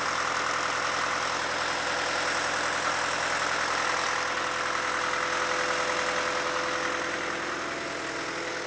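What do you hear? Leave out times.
The 22W cable tool drill rig's engine running steadily at idle.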